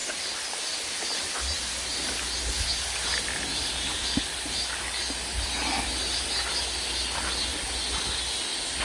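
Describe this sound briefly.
Insects calling in woodland: a steady high buzz that pulses in a regular rhythm, with scattered footsteps on a dirt trail.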